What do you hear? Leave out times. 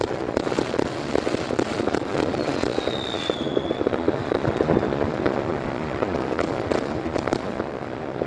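Fireworks going off in a dense, continuous barrage of rapid crackling and popping.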